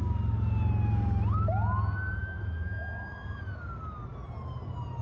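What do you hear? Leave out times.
Emergency vehicle sirens wailing, rising quickly and falling slowly.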